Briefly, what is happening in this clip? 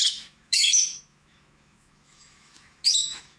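Small pet parrot chirping in short runs of quick, high chirps, with brief pauses between the runs.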